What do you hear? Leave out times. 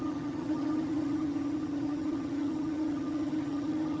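Doosan VCF 850LSR machining centre running.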